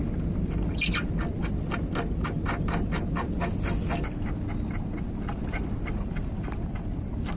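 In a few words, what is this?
nut and bolt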